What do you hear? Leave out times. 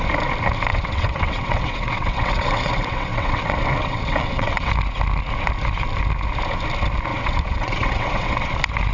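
Off-road vehicle engine running while driving over a rough dirt trail.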